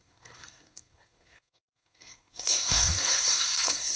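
A beaver slapping its tail on the lake surface: a sudden sharp smack about two and a half seconds in, followed by splashing for about two seconds as the water settles. The slap is the beaver's warning to the intruders.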